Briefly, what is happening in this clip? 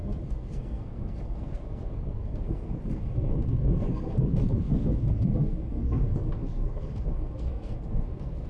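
Passenger train running.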